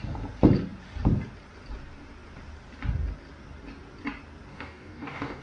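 Two loud knocks about half a second in and a duller one near the middle as a bowl of popcorn is shifted on the table, then scattered faint crunching clicks of popcorn being chewed.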